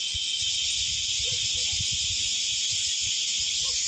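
A steady, high-pitched insect chorus: an unbroken, even hiss.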